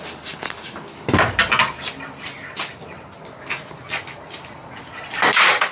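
Sharp clicks and knocks of a cue stick and small flat discs on a wooden board-pool table, as the discs strike each other and the wooden rails. The loudest knock comes just before the end.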